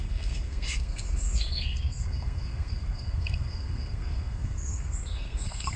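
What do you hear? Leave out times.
A small songbird calling.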